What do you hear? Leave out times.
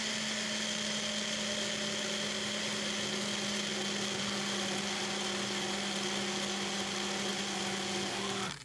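Personal bullet-style blender's motor running at a steady pitch as it blends a shake.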